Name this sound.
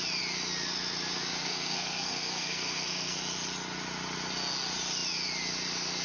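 angle grinder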